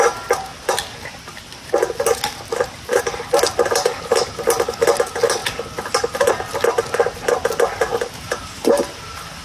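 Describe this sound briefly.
German Shepherd puppy chewing and licking chicken out of a stainless steel bowl: wet smacking and many sharp clicks of teeth and tongue against the metal.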